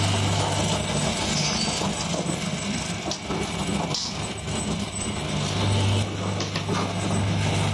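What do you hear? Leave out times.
Electric mincer running with a steady hum while it grinds wilted spinach fed down its chute, with scattered knocks.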